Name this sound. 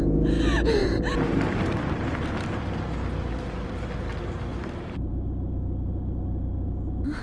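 breathing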